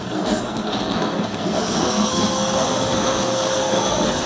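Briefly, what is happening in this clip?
Plastic wheels of a Little Tikes Cozy Coupe ride-on toy car rolling across a tile floor as it is pushed, a steady rumble.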